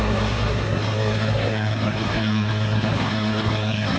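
Farm tractor engine running steadily under heavy load, holding an even pitch as it pulls a weight-transfer sled down a tractor-pull track.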